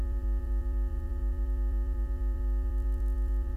Under the pylons, Waterloo Meadows, Reading, Reading, Reading, UK - Electromagnetic hum
I wanted to hear the electricity that makes all this possible - that makes recording sounds and uploading them to aporee and sharing them online etc. etc. into a feasible thing. I took an electric pickup coil and walked underneath the nearest accessible pylon to my home. You can hear in the recording that I am walking under and around the cables of the pylon; the loudest sounds are when I am standing directly beneath the wires. It's amazing to think of how this sound imbricates all our gadgets and the landscape.
12 January 2015